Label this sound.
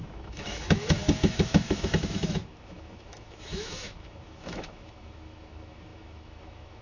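power screwdriver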